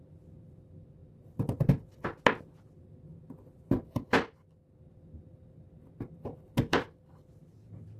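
A kitchen knife slicing through a peeled raw potato and striking a plastic cutting board: sharp knocks in three quick runs of several strokes, with a single knock near the end.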